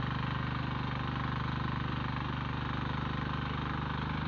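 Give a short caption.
Engine of a walk-behind power tiller running steadily under load as its rotary tines churn the soil.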